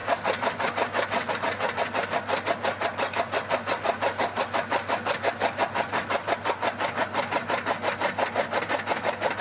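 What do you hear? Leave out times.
A small motor running steadily with a fast, even pulsing beat.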